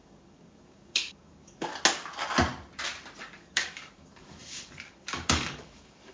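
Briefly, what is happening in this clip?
Scattered clicks, knocks and clatter of plastic containers being handled on a kitchen counter: a scoop working in a tub of protein powder, and lids and bottles being picked up and set down.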